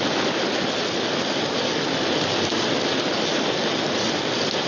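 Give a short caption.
Steady rush of wind over a handlebar-mounted camera microphone, mixed with road bike tyre noise on the road, with a few light clicks.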